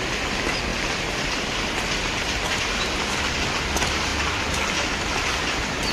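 Steady light rain falling on paving stones, with a few single drops ticking louder now and then.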